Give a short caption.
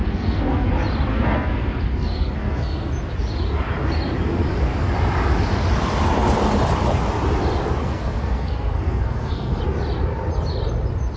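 Jet airliner climbing after takeoff.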